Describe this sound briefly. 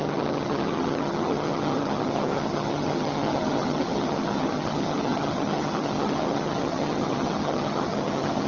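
Rushing water of the Düden River's rapids and the Upper Düden Waterfall: a steady, unbroken roar of water.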